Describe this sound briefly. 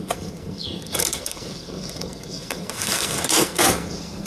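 Adhesive tape pulled off the roll in short, loud crackling bursts, repeatedly, while it is laid along the ramp as reinforcement. Birds chirp faintly throughout.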